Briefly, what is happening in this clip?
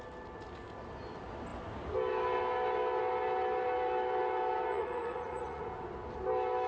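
Amtrak locomotive's air horn sounding a series of long chord blasts for the grade crossing, about six in all.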